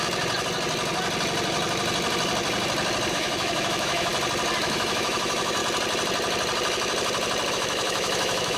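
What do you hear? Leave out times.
Small air-cooled single-cylinder diesel engine, new, running steadily while its throttle is worked by hand.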